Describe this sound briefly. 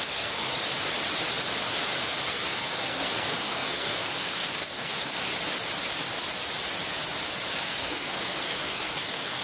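Heavy rain pouring steadily onto wet floor tiles and into standing puddles, an even, loud hiss.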